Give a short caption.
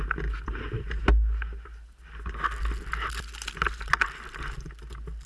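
Blizzard wind buffeting the microphone in a constant low rumble, over the crunch and swish of footsteps trudging through deep snow.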